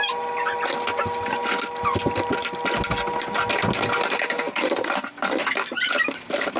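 Quick, irregular clicks and clatter of small plastic items and containers being picked up and set down on a countertop, with a faint steady tone behind them that stops about four seconds in.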